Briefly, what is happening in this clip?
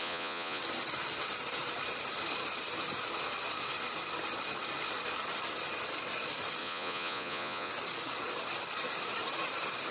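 Steady mechanical din of engine-driven machinery running, with a couple of faint knocks.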